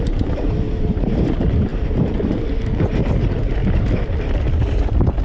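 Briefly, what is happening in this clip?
Wind buffeting the microphone of a camera riding along on a mountain bike, a steady deep rumble, with frequent small clicks and rattles from the bike over rough ground.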